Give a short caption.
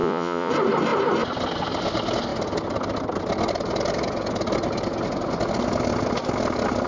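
The diesel engine of a 1976 John Deere 450-C bulldozer catches on a cold start and runs steadily.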